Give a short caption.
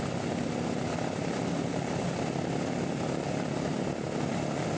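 B-17 Flying Fortress's Wright R-1820 Cyclone radial engines running with propellers turning, a loud steady drone.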